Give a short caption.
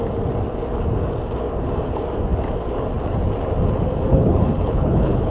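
Mountain bike rolling downhill over a dirt road: steady tyre noise and wind on the microphone, with scattered sharp clicks and rattles from the bike.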